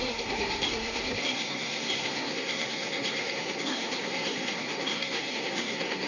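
Compressed-air paint spray gun hissing steadily as it sprays paint.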